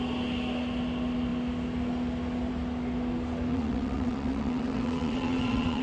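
A train in the station giving off a steady low hum on one held pitch, over a rumbling noise.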